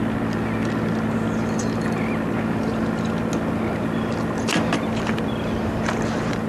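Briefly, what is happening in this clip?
Steady low hum, made of a few even tones.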